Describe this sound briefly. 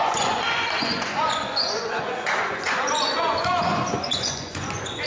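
Basketball being played on a gym's hardwood court: the ball bouncing, sneakers squeaking and players and spectators calling out, all echoing in the large hall.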